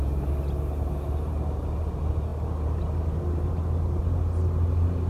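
Wind buffeting the microphone: a steady low rumble that drops away sharply at the very end.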